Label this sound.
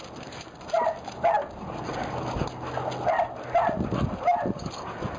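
dog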